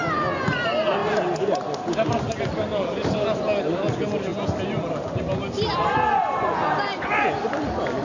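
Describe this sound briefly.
Overlapping voices in a crowded sports hall: chatter and shouted calls from onlookers, with a few short knocks.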